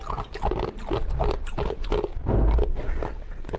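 Close-miked crunching and chewing of hard ice in the mouth: an irregular run of sharp crackling crunches as the teeth break up the ice, with a fresh bite into the ice block near the end.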